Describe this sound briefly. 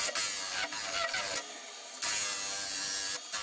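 Wood lathe turning a large, very hard planewood bowl blank, with a carbide cutter scraping across the spinning face: a steady hissing, scraping cutting noise, broken again and again by short breaks as the tool comes off the wood.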